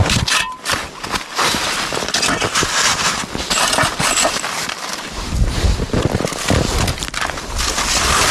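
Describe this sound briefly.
Hard, crusty snow crunching and scraping as a compact shovel digs out chunks and packs them around a buried trap, in many irregular crunches and knocks.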